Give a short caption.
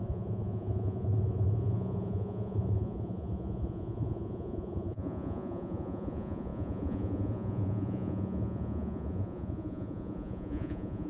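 Diesel engine of a Mercedes-Benz O530 Citaro city bus, heard from directly above it. It idles steadily.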